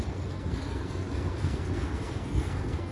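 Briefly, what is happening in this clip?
Freight train of loaded welded-rail flatcars rolling past: a steady rumble of steel wheels on the rail under a low drone, both slowly getting louder as a diesel locomotive at the far end of the train draws nearer.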